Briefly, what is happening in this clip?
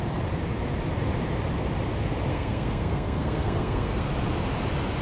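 Heavy storm waves breaking against a pier and rushing up the shore: a continuous wash of surf.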